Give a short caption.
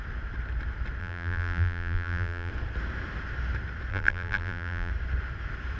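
Wind rushing over the camera microphone during a parachute descent: a steady low rumble.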